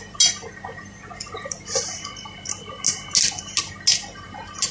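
Whole cloves and green cardamom pods dropped one at a time into a pan of warm desi ghee, making scattered light ticks and faint crackles as they land and start to fry.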